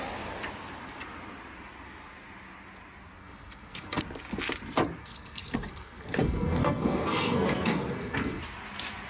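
Side sliding door of a Ford Transit Custom panel van being opened. Several clicks and knocks from the handle and latch, then a loud clunk about six and a half seconds in and a rolling rumble of about two seconds as the door runs back on its track.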